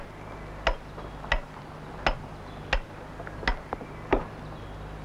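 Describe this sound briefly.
Stonemason's hand dressing tool (the toothed 'Wolf') striking sandstone.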